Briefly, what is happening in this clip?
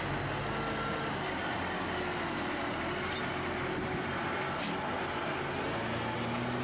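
Farm tractor's diesel engine working a front-mounted silage fork on a silage pit, its note rising and falling with the load, with occasional clanks.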